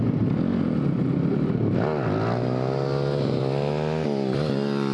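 Pit bike engine running, revving up about two seconds in and then held at steady revs on the throttle through a wheelie, with a brief dip in revs partway through and revs starting to fall near the end.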